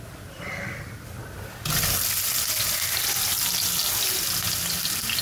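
Sliced onions dropped into hot oil in a stainless steel pressure cooker, setting off a sudden sizzle about two seconds in that carries on steadily.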